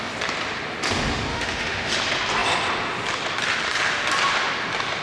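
Ice hockey play in a rink: a few sharp thuds and knocks of the puck, sticks and players against the boards and glass, over steady arena noise with faint voices.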